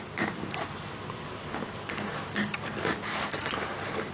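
Plastic screw cap of a portable USB juicer bottle being twisted off by hand: scattered small clicks and plastic scraping from the threads.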